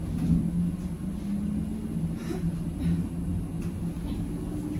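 Inside a ZiU-682G-016.02 trolleybus while it runs: a low rumble of the ride with a steady electric hum, and a couple of faint knocks.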